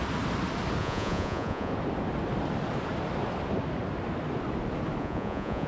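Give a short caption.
Whitewater rushing loudly and steadily around a kayak running a rocky river rapid.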